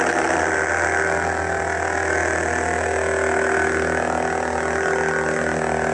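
Hasbro Force FX Darth Maul lightsaber playing its steady, low idle hum from its built-in speaker with the blade lit.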